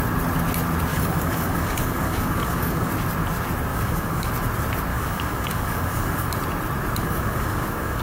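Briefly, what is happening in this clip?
Low steady background hum with a few faint, scattered light clicks of a small flathead screwdriver working a motorcycle's clutch adjuster.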